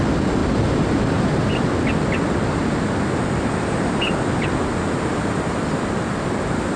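Steady wash of beach surf and wind, with a few short, high bird chirps in two small clusters, about one and a half and four seconds in.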